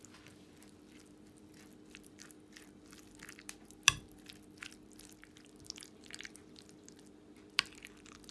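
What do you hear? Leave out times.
Metal spoon stirring scrambled egg, shredded carrot and mayonnaise together on a plate.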